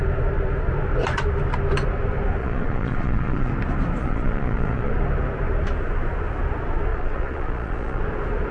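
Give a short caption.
Steady in-flight cabin noise of a Boeing 777-300ER, a loud airflow and engine rush with a faint hum, heard inside the aircraft lavatory.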